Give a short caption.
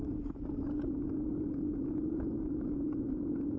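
Steady, loud rumble of wind and road noise picked up by a bicycle-mounted camera while riding, with a constant low drone and no break in it.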